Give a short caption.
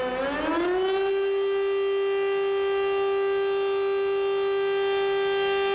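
Rooftop multi-horn alert siren sounding the modulated French national alert signal.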